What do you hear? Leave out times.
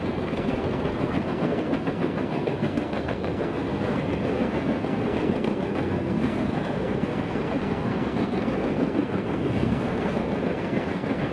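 Freight train of open-top hopper cars rolling steadily past, with a continuous rumble of steel wheels and a clickety-clack as trucks pass over rail joints.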